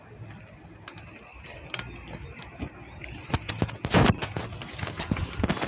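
Irregular clicks and knocks from a handheld phone being moved and handled, with a louder thump about three and a half seconds in.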